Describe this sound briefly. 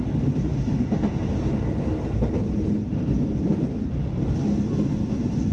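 Electric rapid train running at speed, heard from inside the front car just behind the driver's cab: a steady rumble of wheels on rail, with occasional sharp clicks from the track.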